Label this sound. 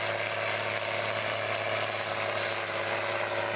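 tractor engine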